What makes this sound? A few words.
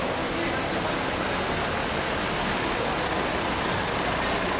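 car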